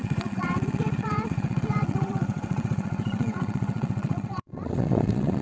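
Motorcycle engine idling with an even, fast beat, short high chirps sounding over it. About four and a half seconds in it cuts to the motorcycle riding along, louder, with wind buffeting the microphone.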